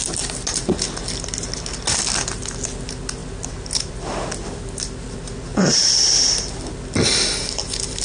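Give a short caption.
Plastic wrappers of sour hard candies being crinkled and torn open by hand: a run of sharp crackles.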